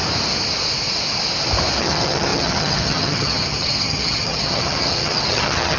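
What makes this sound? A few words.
sea waves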